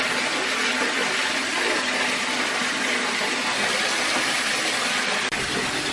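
Bathtub tap running full, water pouring into a filling tub in a steady rushing hiss. The sound drops out for an instant about five and a half seconds in.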